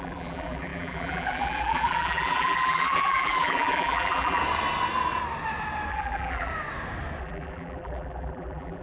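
Traxxas X-Maxx RC monster truck's brushless electric motor and drivetrain whining as it drives past at speed: the whine rises in pitch and loudness, peaks about three and a half seconds in with a rush of tyre noise, then drops in pitch and fades away.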